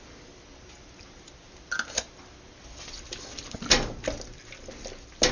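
Wooden spoon stirring and scraping a thick mix of browned ground meat, kidney beans and tomato paste in a stainless steel pot, with squelching and a few sharp knocks of the spoon against the pot. The loudest knock comes about four seconds in and another near the end, after a quiet first two seconds.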